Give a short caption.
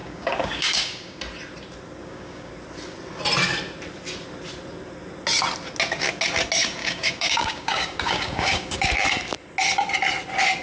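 Kitchen utensil clinking, knocking and scraping against a container and mixing bowl: a few scattered knocks.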